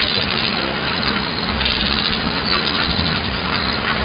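Rapid pulsed chirping from small wildlife in the bush: one burst at the start and another about two seconds in, with fainter ones later, over a steady low hum.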